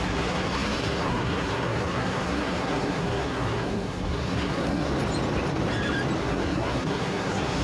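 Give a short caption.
Steady whirring of a Huina remote-control toy excavator's electric motors as it swings its arm and scoops sand, with the wash of surf behind it.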